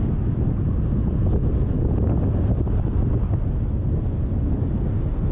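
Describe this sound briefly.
Strong wind buffeting the microphone: a loud, steady, dense low rumble.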